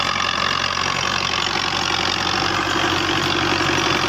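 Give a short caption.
Fiat 640 tractor's four-cylinder diesel engine running steadily while it pulls a tillage implement through the soil.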